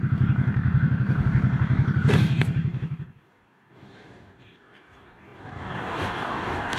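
Ducati Multistrada 1200's L-twin engine idling with a steady pulsing beat, a sharp click about two seconds in, then switched off about three seconds in. A faint steady rushing noise comes in near the end.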